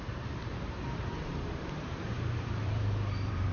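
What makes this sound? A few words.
traffic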